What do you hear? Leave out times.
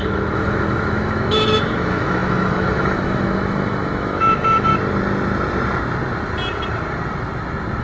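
Motorcycle riding through city traffic: steady engine rumble and wind noise.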